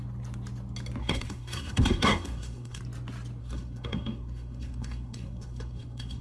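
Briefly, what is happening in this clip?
A ceramic plate clicking and clinking on a wooden table as a small animal eats salad from it.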